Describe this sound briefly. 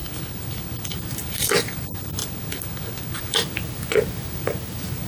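A small plastic spoon stirring thick, sticky honey paste in a small glass bowl: faint, irregular wet clicks and squelches, about half a dozen.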